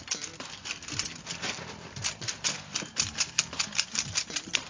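Rapid, irregular clicking and rattling of a feather cat-teaser toy knocking against the wire bars of a pet cage as a kitten bats and bites at it.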